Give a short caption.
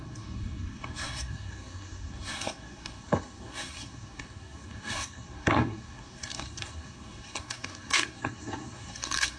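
Pomegranates being cut with a knife and pried apart by hand over a wooden board: irregular crackling and crunching of the rind, with small knocks of fruit and seeds on the wood.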